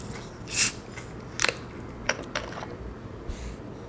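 Plastic soda bottle of grape Fanta twisted open: a short fizzing hiss of escaping carbonation about a second in, followed by a few light clicks from the cap.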